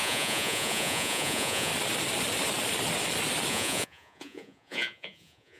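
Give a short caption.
Aluminium stovetop pressure cooker whistling: steam venting hard past its weight valve in a loud, steady hiss, the sign that the cooker is up to full pressure.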